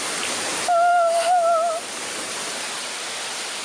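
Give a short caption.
Mountain stream water rushing, a steady hiss.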